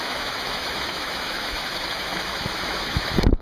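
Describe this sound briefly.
Waterfall pouring close in front of the camera, a steady rush of falling water.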